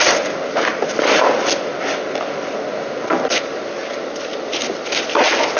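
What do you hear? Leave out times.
Tennis rally on a clay court.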